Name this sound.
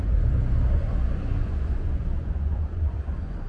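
traffic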